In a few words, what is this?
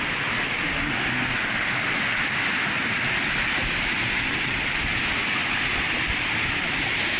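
stream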